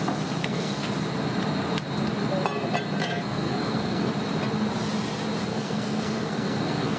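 Steady commercial-kitchen noise, with a few sharp metal clinks of utensils and pans about one and a half and two and a half seconds in.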